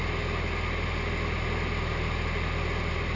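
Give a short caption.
SD1 Minisport ultralight aircraft's engine running steadily in flight, with a constant hum and airflow.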